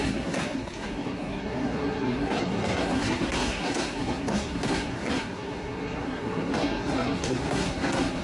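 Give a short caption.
Passenger coaches and car-carrier wagons of a train rolling slowly past, their wheels clicking irregularly over rail joints, over a steady hum of rolling noise.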